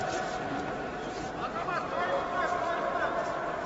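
Human voices calling out in a large hall: long drawn-out shouts, with a few short rising and falling calls about two seconds in.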